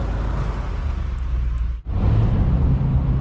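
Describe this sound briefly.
Pickup truck engine running in deep snow, heard first from outside and growing louder; after a sudden cut it is heard from inside the cab as the truck drives.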